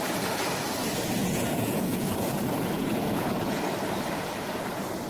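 Small Baltic Sea waves breaking and washing up on a sandy beach: a steady surf noise that swells about one and a half seconds in and eases off toward the end.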